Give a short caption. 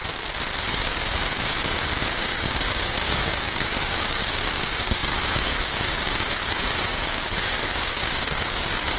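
Black Cat Wild Card firework fountain spraying sparks: a loud, steady hiss thick with fine crackling.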